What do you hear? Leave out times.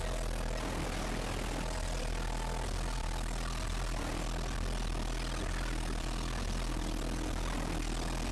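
A loud, unbroken wall of harsh, distorted noise filling every pitch, with a steady low hum underneath and faint held tones drifting in and out.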